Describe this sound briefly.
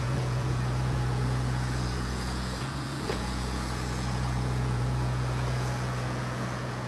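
Bobcat E32 mini excavator's diesel engine running while the machine works, its level easing and swelling as the hydraulics take load.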